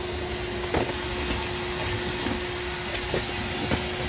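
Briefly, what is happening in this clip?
SDS hammer drill running steadily as its bit bores through a concrete block wall, a constant motor hum with scattered sharp ticks.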